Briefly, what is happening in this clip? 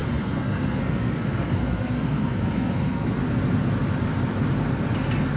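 Steady low rumble of engine and tyre noise inside the cabin of a moving car.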